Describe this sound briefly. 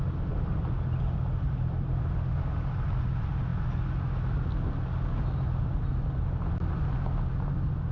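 Jeep driving: a steady low engine hum with tyre and road noise.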